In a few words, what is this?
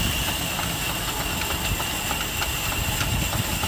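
band saw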